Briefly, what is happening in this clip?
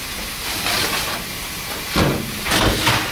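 Knocks and thuds of a whole roasted lamb being lifted and set back down on a steel serving platter.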